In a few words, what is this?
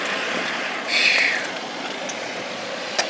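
lawnmower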